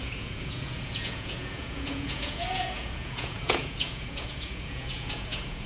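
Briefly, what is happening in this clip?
Steady low background hum with scattered light clicks and taps of multimeter test leads and wires being handled at a car battery.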